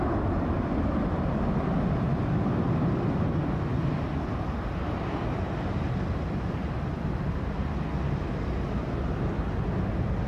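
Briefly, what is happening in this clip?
Jet airliner engines running with a loud, steady rumble.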